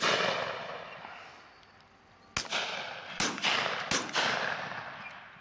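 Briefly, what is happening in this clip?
Shotguns firing on a driven game shoot.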